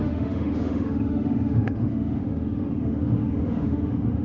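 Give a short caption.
Engine and road noise heard from inside a moving vehicle, running steadily with a constant low hum.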